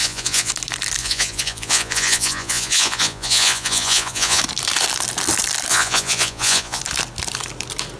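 Foil wrappers of Panini Prizm football card packs crinkling and tearing as they are opened by hand: a dense run of sharp crackles that dies away near the end.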